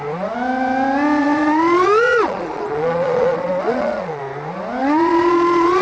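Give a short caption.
FPV quadcopter's brushless motors and propellers whining, heard from the onboard camera, the pitch following the throttle.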